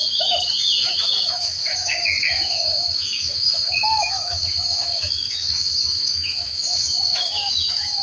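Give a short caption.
Insects droning steadily at a high pitch, with a bird calling over and over in short notes that bend in pitch, and a few higher chirps.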